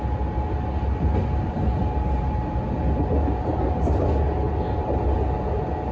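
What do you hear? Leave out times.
BART Legacy A2 car pulling away and accelerating.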